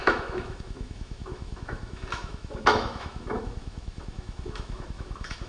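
Scattered clicks and knocks of a steel mounting bracket being handled and adjusted on a loudspeaker cabinet, the loudest about two and a half seconds in.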